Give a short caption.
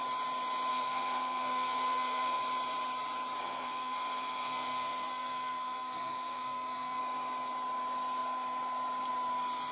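Handheld hair dryer running on wet hair: a steady high motor whine over a rush of air. The rush grows and fades in places as the dryer is moved through the hair.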